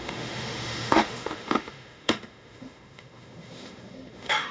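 Plastic grocery bags and packaged food being handled, rustling, with three sharp knocks in the first half as items are moved on the table. A steady background hiss drops away a little over two seconds in.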